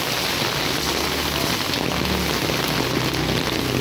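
Heavy rain falling steadily onto a flooded street, a dense hiss of drops on standing water. From about a second in, the low hum of a motorcycle engine rises beneath the rain as the bike rides closer through the water.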